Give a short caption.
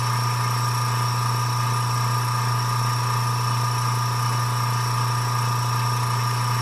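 PointZero 1/5 HP airbrush compressor with a 3-litre tank running steadily: a constant, loud motor hum with thin steady higher tones above it, about 92 dBA six inches from the unit.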